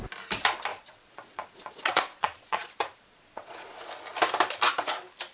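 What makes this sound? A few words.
handling noise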